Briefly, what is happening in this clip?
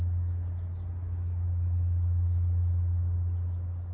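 Large Japanese bronze temple bell (bonshō) humming after a strike.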